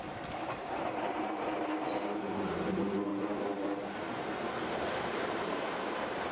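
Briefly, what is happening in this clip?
Ex-Tokyu 7000 series stainless-steel electric train approaching and pulling into a station.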